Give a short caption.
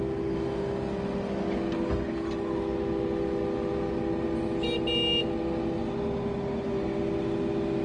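Excavator's engine and hydraulics running steadily, heard from inside the cab while the boom swings, with a constant hum.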